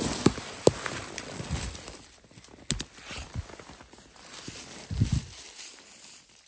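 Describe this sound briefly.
Footsteps and rustling in forest-floor undergrowth as mushrooms are picked by hand. Scattered light crackles run through it.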